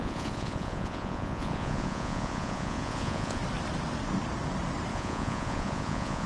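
Steady outdoor rushing noise with a low rumble and no distinct events.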